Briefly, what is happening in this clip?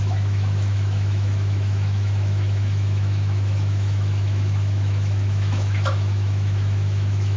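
Aquarium air stone bubbling and water trickling over a steady low hum, with a few faint scattered ticks.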